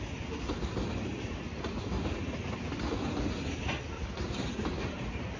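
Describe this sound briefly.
Freight train cars rolling past.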